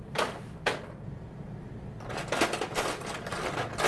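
Small hard clicks and clattering from the parts of an opened portable radio being handled: two sharp clicks in the first second, then a rapid run of clicks and rattles from about halfway through.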